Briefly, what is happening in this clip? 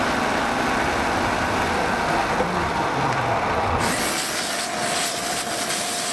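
CNC milling machine spindle running as a small cutter mills a slot in a brass plate: a steady machining noise with a high whine.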